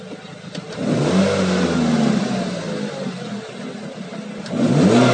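A 2005 Ford Focus 2.0 Duratec inline-four, stationary, idling and then revved twice: the engine note rises about a second in, falls back slowly toward idle, and rises again near the end. Heard from inside the cabin.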